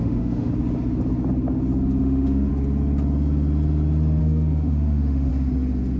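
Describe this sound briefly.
Car engine running hard and revving.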